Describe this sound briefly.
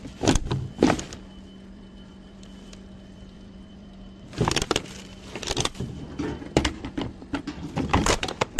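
Rubbish being handled: plastic bags and wrappers rustling, with plastic knocks as a canister vacuum cleaner and its hose are moved about among the trash. The bursts come and go over a steady low hum.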